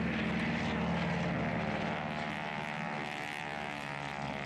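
Radial piston engine and propeller of a Grumman Ag-Cat biplane running steadily as it flies past, its pitch shifting a little as the plane passes.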